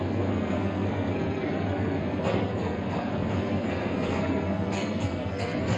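Steady factory machinery noise: a constant hum over a rushing hiss.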